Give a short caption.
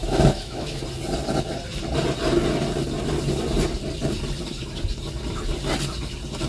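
Fire burning in a bowl with an irregular rushing noise, mixed with rustling and small clicks of handling around a foil tray.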